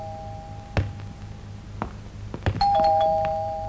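Two-tone electric doorbell chime ringing ding-dong, a higher note followed by a lower one, each ringing out slowly. The end of one ring fades at the start, and the bell is rung again a little under three seconds in; a few faint clicks fall between the rings.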